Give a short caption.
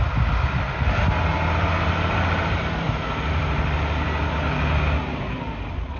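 New Holland 7840 tractor's engine running steadily under load as it drives a power-harrow combination drill across a seedbed.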